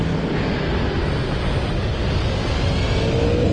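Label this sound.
motorcycle engine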